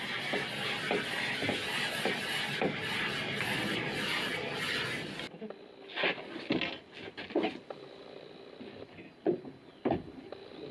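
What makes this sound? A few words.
foam gun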